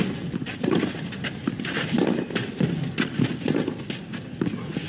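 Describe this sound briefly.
Tennis rally on a clay court.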